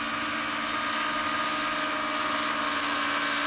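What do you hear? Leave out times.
Large radio-controlled scale model of an AgustaWestland EH101 helicopter flying low and hovering.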